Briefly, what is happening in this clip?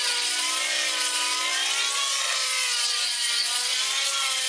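Align T-Rex 700 model helicopter's nitro engine and rotor flying 3D aerobatics.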